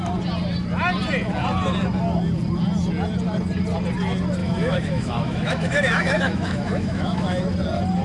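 Several people talking close by, over a steady low engine drone that holds one pitch.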